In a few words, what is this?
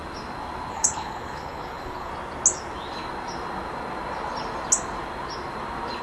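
cardinal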